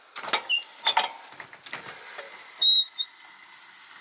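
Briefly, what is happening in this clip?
RV awning being let out by hand, its air spring removed: clicks and knocks from the metal arms and roller tube.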